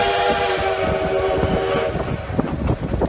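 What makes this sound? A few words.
steam whistle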